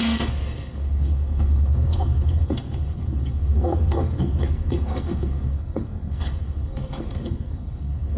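A screwdriver set down on a steel workbench with one sharp clack just after the start, then scattered light clicks and taps of small metal parts as a Hydra-Matic transmission valve body is fitted together by hand. A steady low hum runs underneath.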